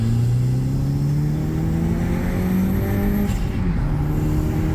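Audi TT's turbocharged 1.8T four-cylinder engine pulling under acceleration, heard from inside the cabin, rising steadily in pitch. About three and a half seconds in the pitch dips briefly, then holds steady.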